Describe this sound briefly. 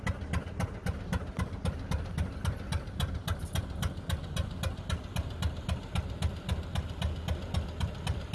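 Arrow C-96 single-cylinder gas engine running steadily on a Parkersburg 142 oil-well pumping unit.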